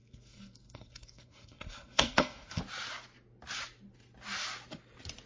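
A scratch-off lottery ticket being scratched with a plastic scratcher: a series of short scraping strokes, with a couple of sharp clicks about two seconds in.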